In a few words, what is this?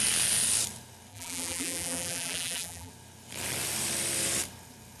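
dental drill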